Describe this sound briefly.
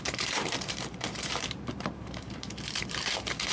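Trading cards and foil pack wrappers being handled: irregular short crinkles, rustles and scrapes.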